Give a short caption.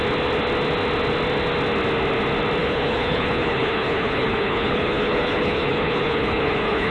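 Syma X5C quadcopter's small brushed motors and propellers whining steadily, heard up close from the drone's own onboard camera.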